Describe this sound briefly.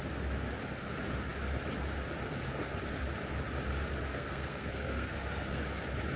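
Water taxi under way: a steady rush of wind and water against the microphone over a low, even rumble from the boat.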